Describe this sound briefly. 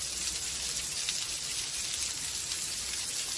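Rainstorm: steady rain falling, an even hiss of drops, mostly high-pitched, speckled with countless small drop ticks.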